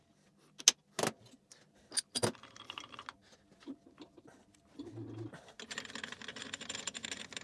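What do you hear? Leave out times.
Small metal clicks and knocks as a steel block and parallels are set and clamped in a milling machine vise.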